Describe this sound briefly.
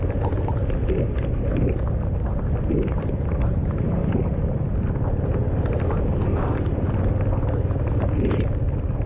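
Steady low rumble and hiss of a car driving on a wet road in the rain, with scattered sharp ticks throughout.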